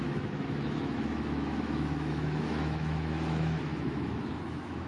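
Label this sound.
engine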